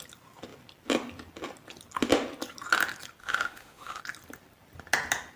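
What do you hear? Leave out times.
Close-miked biting and crunching of hard, dry grey lumps of Nakumatt eating chalk: many sharp crunches in quick clusters.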